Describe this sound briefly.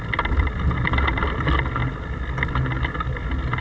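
Ride noise of a bicycle picked up by a handlebar-mounted action camera in its waterproof case: a steady low rumble of road vibration through the mount, with scattered ticks and rattles from the bike.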